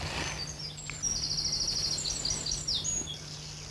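A songbird singing one short, high phrase about a second in: a fast run of repeated notes, then a few varied notes, over a faint steady low hum.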